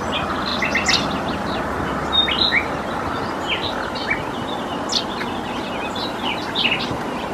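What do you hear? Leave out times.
Birds chirping in short, scattered notes.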